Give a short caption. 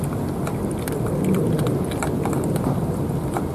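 Tabby cat crunching food pieces off the ground.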